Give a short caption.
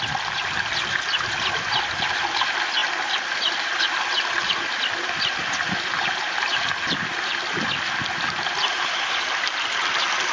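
Shallow stream trickling and burbling over rocks, a steady rush of running water.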